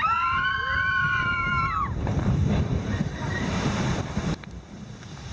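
Log flume riders screaming together for about two seconds on the big drop. Then loud rushing wind on the microphone and water as the log plunges down, falling in level about four and a half seconds in.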